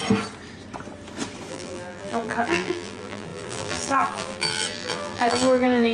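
Paper baking case being peeled and torn off a panettone, rustling and crinkling, with scattered sharp clicks and knocks on the stone countertop.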